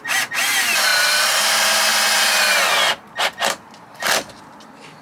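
Milwaukee cordless drill driving #10 self-tapping screws into wood: a few quick trigger pulls, then one run of about two seconds whose whine sags slightly as the screw bites, then three short bursts as it is snugged down.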